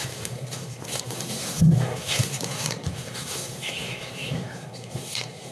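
A short, loud animal cry about two seconds in, then corn husks rustling and crackling as they are pulled back from the ear.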